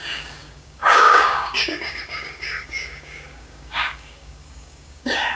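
A man breathing out hard through the mouth about half a second in, a sigh-like breath while he thinks, followed by faint mouth noises and a short breath in near the end.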